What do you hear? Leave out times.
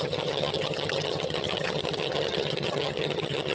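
A flock of domestic ducks quacking continuously, many calls overlapping.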